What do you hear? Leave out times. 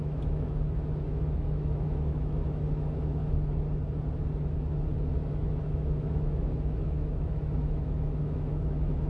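Steady drone of a small truck's engine and tyres at highway cruising speed, heard from inside the cab, with a constant low hum throughout.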